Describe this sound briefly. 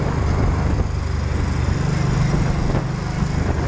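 Cruiser motorcycle's engine running steadily while riding at town speed.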